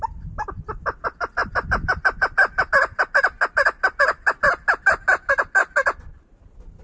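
Female chukar partridge calling: a few spaced clucking notes, then a fast run of notes at about six a second that stops abruptly about five and a half seconds in.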